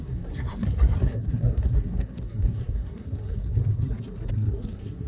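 Low, steady rumble of a moving car's tyres and engine, heard from inside the cabin.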